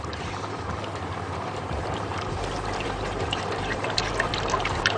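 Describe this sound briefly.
Silicone whisk beating milk into a flour-and-ghee roux for béchamel in a metal pot: a steady wet sloshing, with occasional light clicks of the whisk against the pot.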